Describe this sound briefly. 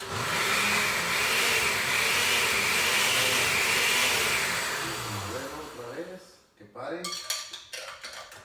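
Countertop blender blending avocado with sour cream and milk. It runs in two stretches.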